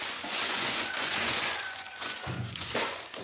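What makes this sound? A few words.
plastic bag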